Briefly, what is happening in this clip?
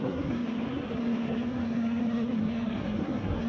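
Caterpillar hydraulic excavator's diesel engine running steadily as a constant drone while the machine works.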